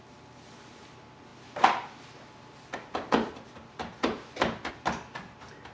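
Hands slapping and pressing pizza dough on a floured granite countertop: a run of short slaps, about two a second, after one louder knock about one and a half seconds in.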